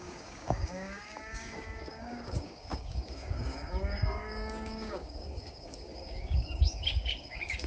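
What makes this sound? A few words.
cow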